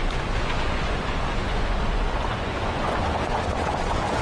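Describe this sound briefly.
A rocky mountain stream rushing over small rapids: a steady, even rushing of water.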